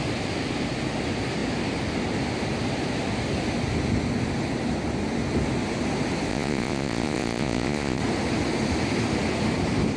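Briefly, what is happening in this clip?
Onaping High Falls: a waterfall's steady, deep rush of falling water, unbroken throughout.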